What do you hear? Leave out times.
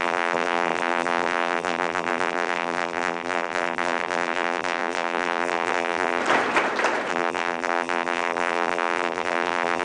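Audience applauding.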